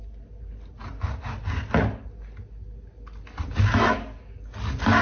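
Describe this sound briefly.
Hands working with a serrated knife and tomatoes on a bamboo cutting board: scattered knocks of things set down on the wood and scraping swishes of the knife and produce, coming irregularly.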